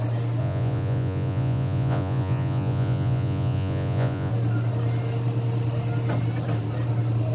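Kato SR250SP rough-terrain crane's diesel engine running with a steady low drone, with a few faint knocks spread through it.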